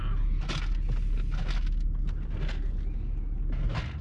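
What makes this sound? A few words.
bird pecking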